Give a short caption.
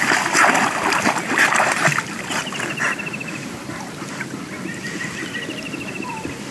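A husky running through shallow lake water, splashing in two bouts.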